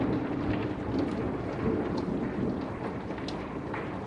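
Thunder rumbling and slowly dying away under heavy rain, with scattered raindrops ticking.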